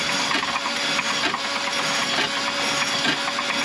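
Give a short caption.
Powered drain auger running steadily: a motor hum under dense rattling of the spinning cable as it works through a kitchen sink drain line clogged with grease.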